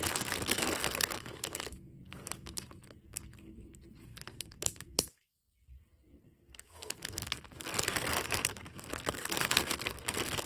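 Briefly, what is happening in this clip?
Clear plastic packaging bags crinkling and rustling as hands rummage through a box of bagged items.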